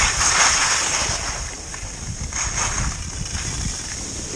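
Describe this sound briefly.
Skis sliding and carving on packed snow.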